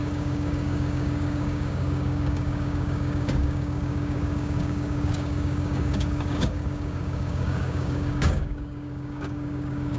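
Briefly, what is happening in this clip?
Case IH 956 tractor's six-cylinder diesel engine idling steadily.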